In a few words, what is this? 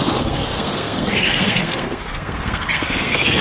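RC truck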